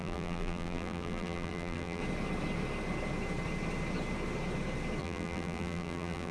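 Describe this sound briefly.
Scania R 480 truck's diesel engine idling steadily, heard from inside the cab.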